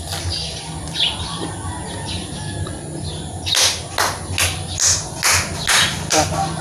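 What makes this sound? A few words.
hand claps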